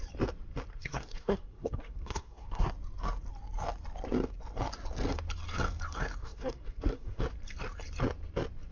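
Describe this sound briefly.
Close-miked crunching and chewing of ice dusted with matcha powder: a fast, continuous run of crisp crunches.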